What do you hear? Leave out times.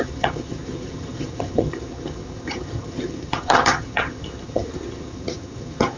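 Wooden rolling pin rolling dough on a floured wooden pastry board, with scattered soft knocks and taps as the pin and dough are handled.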